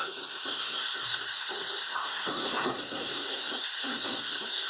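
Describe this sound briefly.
Bacon and chopped food frying in oil in an aluminium pan, with a steady sizzle throughout.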